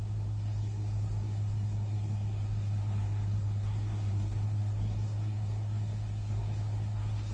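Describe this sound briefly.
Heavy diesel engines at work.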